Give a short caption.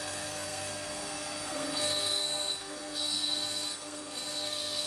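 Four-head CNC mortise milling machine (Woodmaster WM-1500C4) cutting mortises into wooden chair parts: its router spindles run with a steady hum, and each cutting pass into the wood adds a short high whine.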